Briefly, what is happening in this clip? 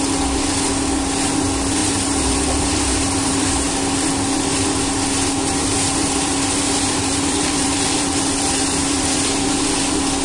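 Vegetables and grated paneer stirred with a wooden spatula in a frying pan on an induction cooktop: a soft, steady sizzle with light stirring noises, over a steady hum.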